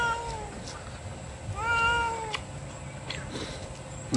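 A cat meowing three times, each meow drawn out and falling slightly in pitch: one at the start, one about two seconds in, and one near the end.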